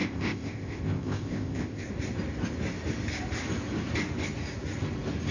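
Freight train wagons rolling past right beside the microphone: steel wheels rumble steadily on the rails, with a run of sharp, uneven clicks several times a second as the wheels pass over the track.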